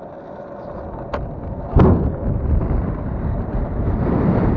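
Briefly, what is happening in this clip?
Longboard wheels rolling over asphalt with wind buffeting the microphone.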